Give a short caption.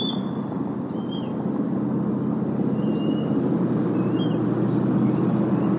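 Young bald eagles calling.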